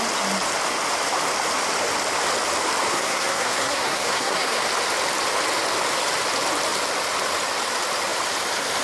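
Wild river flowing: a steady, dense rush of water that starts abruptly at the very beginning.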